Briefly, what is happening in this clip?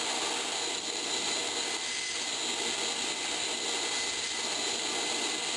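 Hago siphon-nozzle oil burner firing: a steady, loud roar of the burning oil spray from the burner tube, with only small rises and falls in level.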